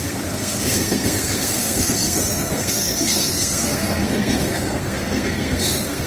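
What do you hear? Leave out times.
Freight train coal cars rolling past close by: a loud, steady rumble and clatter of steel wheels on rail, with high-pitched, wavering squealing from the wheels over it.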